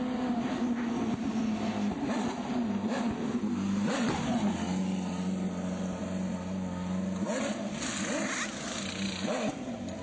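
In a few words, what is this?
race car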